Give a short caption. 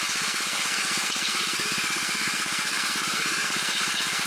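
Weima WM 900 7 hp tiller running steadily under load, its rotary tines churning hard, compacted soil, with scattered light ticks through the steady noise.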